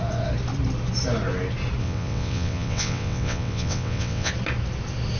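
Scattered light clicks and taps of trading cards and plastic card sleeves being handled on a desk, a few sharp ones about two and a half to four and a half seconds in, over a steady low hum.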